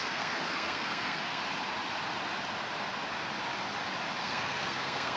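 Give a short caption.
Steady outdoor background noise: an even roar with no distinct events in it.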